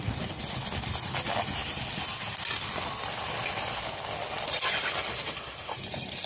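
Fuchka dough discs frying in hot oil in an iron kadai over a high wood fire: a steady low sizzle, with two sharp clicks of a slotted spoon against the pan, the first a little under halfway and the second about two seconds later.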